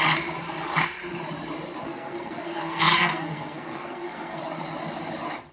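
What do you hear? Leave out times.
Hand-held immersion blender running in a plastic cup, puréeing sprouted lentils in water.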